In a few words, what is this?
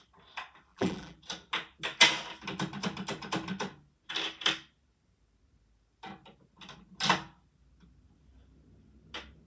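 Lego bricks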